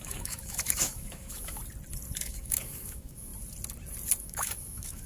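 Water sloshing and lapping around a small outrigger boat on choppy sea, under a steady low rumble, with a few faint scattered clicks.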